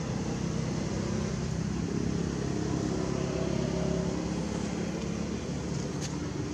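Steady low outdoor background rumble with a faint hum, with one faint click about five and a half seconds in.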